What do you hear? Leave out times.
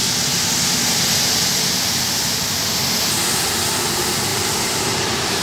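Claas combine harvester and tractor running side by side as the combine unloads grain through its auger into a trailer.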